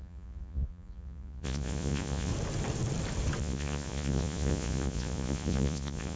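Thunderstorm: a low thunder rumble, then, from about a second in, heavy rain cuts in suddenly, with many close raindrops striking over the continuing rumble of thunder.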